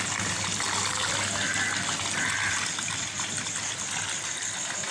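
Small submersible filter pump running in a tub of murky kitchen-sink wastewater, its outlet jetting water into the tub with a steady rushing and splashing over a low hum. The pump is circulating the grey water through the filter stage.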